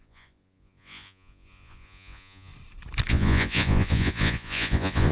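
Snow spraying and scraping as a person slides down a snowfield, the snow hitting the camera. A few small knocks at first, then a rush that builds past the middle into loud, dense crackling and thudding of snow against the lens.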